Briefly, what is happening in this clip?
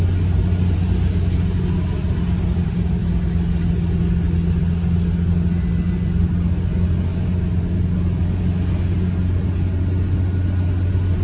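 Car driving on a paved road, heard from inside the cabin.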